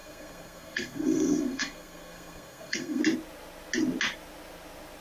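Newly installed electric windshield wiper system with motor-driven cable and wheel boxes running: a sharp click, a short whir and another click, three times, about one, three and four seconds in. The last click is the loudest.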